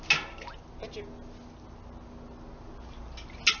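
Newfoundland dog plunging its muzzle into a metal bucket of water to fetch a watch from the bottom, with one sharp splash near the end.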